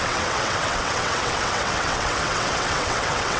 Running water, distant hikers
Cours d’eau, randonneurs lointains
Campan, France, 31 December 2017